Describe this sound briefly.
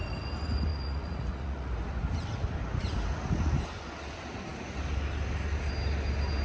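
City street traffic: a steady low rumble of engines, with a few short high squeaks.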